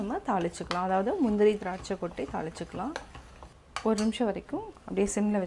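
A metal ladle stirring and mashing thick pongal in a steel pot, with clinks of metal on metal. A woman's voice is heard over it for most of the stretch and pauses briefly about halfway.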